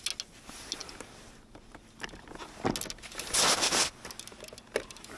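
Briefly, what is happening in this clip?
Irregular clicks, knocks and rattles of gear being handled in a small boat.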